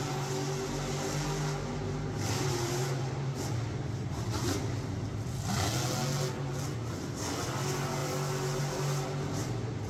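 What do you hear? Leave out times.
A loud motorsport engine running under heavy throttle, revving up and down over and over on top of a steady low drone.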